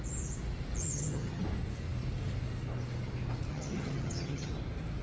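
Steady low rumble of vehicle traffic, with a few short, high bird chirps over it.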